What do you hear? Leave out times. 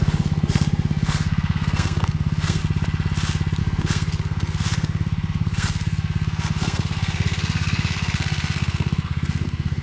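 Single-cylinder petrol engine of a Motor Sich walk-behind tractor running steadily at a constant speed.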